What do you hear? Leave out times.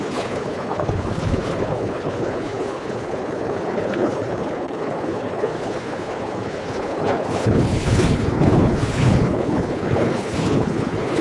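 Wind buffeting the microphone and sea water rushing and splashing along the hull of a small motorboat under way.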